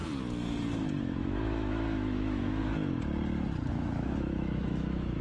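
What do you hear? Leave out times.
Four-stroke single-cylinder dirt bike engine being ridden, the revs rising and falling over and over with the throttle.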